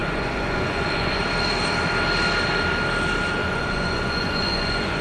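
Diesel-electric freight locomotives (BL, X and G class) idling at a standstill: a steady engine drone with a thin high whine over it.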